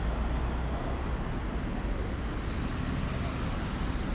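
Jammed city street traffic: car engines running close by in a steady low rumble.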